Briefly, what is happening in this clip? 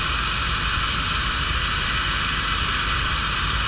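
Steady faint hiss with a few thin high tones running under it: background room tone with no distinct event.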